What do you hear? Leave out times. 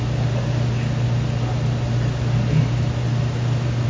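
Room tone in a hall: a steady low hum runs throughout, with faint, indistinct voices and a couple of small knocks.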